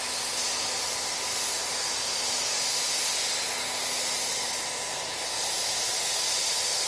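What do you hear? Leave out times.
VH-60 Marine One helicopter's turbine spooling up on the ground.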